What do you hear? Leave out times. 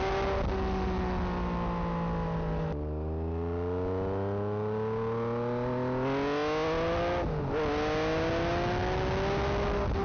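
Yamaha MT-09's 847 cc inline-three engine breathing through an SC Project aftermarket exhaust, heard from the rider's seat while riding. It revs up hard several times, with a quick break and drop in pitch at each gear change.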